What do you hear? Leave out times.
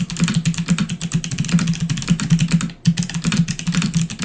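Fast typing on a 60% mechanical keyboard (DZ60 in a Tina-C case) with Kailh Box Navy clicky switches: a dense stream of really loud, sharp clicks, one per keystroke.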